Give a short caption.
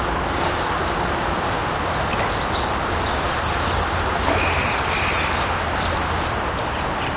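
Steady outdoor background noise with faint, scattered bird chirps.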